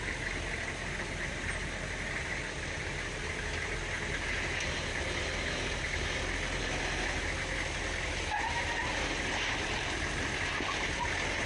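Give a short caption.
Humvee engine running at crawling speed over rock, heard from outside the vehicle.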